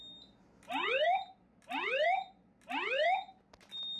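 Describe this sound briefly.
Fire-alarm voice-evacuation speaker strobe sounding the rising 'whoop' alert tone after a manual pull station has been activated, the signal to evacuate.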